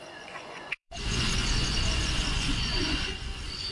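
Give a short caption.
Insects trilling steadily in the night.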